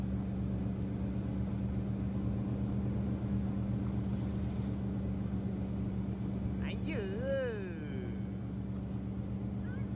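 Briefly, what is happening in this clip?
Wake surf towboat's engine running at a steady speed, a constant drone.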